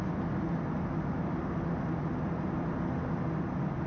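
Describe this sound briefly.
Steady in-flight cabin noise of a Boeing 737-800 heard from a window seat beside the wing: a low, even drone of its CFM56-7B turbofan engine and the air rushing past, with no change in pitch or level.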